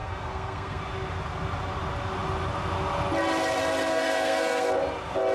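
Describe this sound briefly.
Norfolk Southern diesel locomotives passing at the head of a double-stack intermodal train, sounding a chime air horn.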